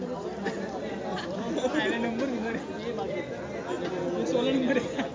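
Overlapping chatter of several players' voices calling and talking on the field. The audio drops out to dead silence for a moment just after the start.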